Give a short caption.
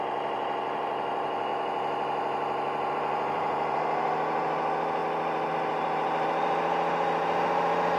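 Remote-control 6x6 military truck's engine sound running steadily as it hauls a lowboy trailer loaded with another truck.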